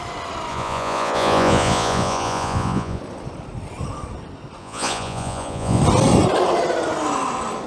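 Traxxas XRT radio-controlled truck driven hard: its electric motor and drivetrain whine, the pitch gliding up and down with the throttle. The sound swells about one and a half seconds in, fades, then rises sharply again about four and a half seconds in.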